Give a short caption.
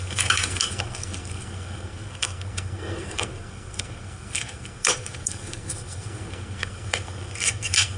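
Screwdriver tip scraping and clicking against the armature shaft and retaining clip of an electric cooling fan motor as the clip is pried at: scattered small metallic clicks.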